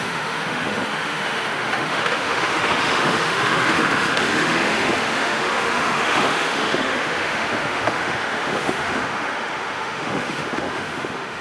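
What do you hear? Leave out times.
Road traffic passing close by over a level crossing, engines and tyres swelling and fading as each vehicle goes by.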